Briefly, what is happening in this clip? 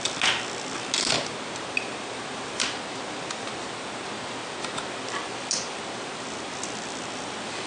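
Scattered small clicks and taps of hard plastic as a plastic pry tool and fingers work a netbook's DC jack cable loose from its motherboard.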